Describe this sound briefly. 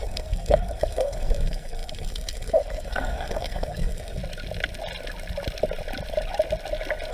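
Muffled water noise picked up underwater.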